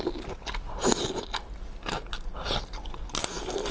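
Close-miked biting and chewing of raw shrimp, with irregular crunches and crackles as she bites into the flesh and shell.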